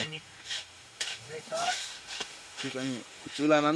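A metal spoon stirring and scraping food in a large iron wok over a wood fire, with sharp clicks of the spoon against the pan. Voices are heard at times in between, loudest near the end.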